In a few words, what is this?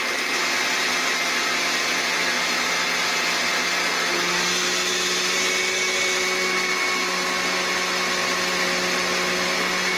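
blender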